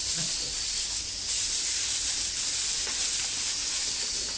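Firewood fire burning with foil-wrapped chicken roasting on the embers: a steady hiss and sizzle, with a faint crackle or two.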